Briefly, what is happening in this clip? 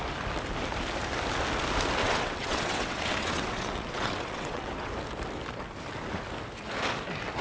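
Plastic sheeting wrapped around a heavy bundle crinkling and rustling as it is heaved and shoved into a car's cargo area.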